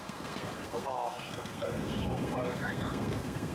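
A horse galloping on turf, its hooves thudding irregularly, with wind on the microphone.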